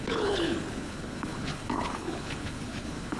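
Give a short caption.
Long tennis rally on clay.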